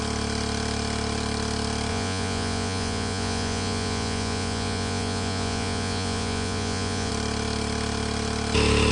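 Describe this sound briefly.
Small engine-driven water pump running steadily, draining a pool, its sound shifting abruptly several times.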